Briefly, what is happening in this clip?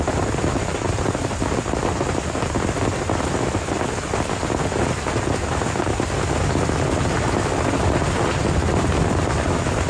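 Steady heavy tropical rain falling on forest leaves and a muddy track, a dense, even hiss flecked with countless separate drop hits.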